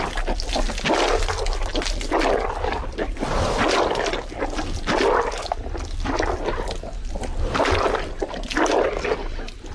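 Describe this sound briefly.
Water splashing and sloshing over a hippo's head close to the microphone, in a dense run of irregular short splashes.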